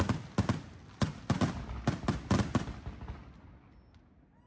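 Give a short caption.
Aerial firework shells bursting in a rapid, dense barrage of booms and crackles.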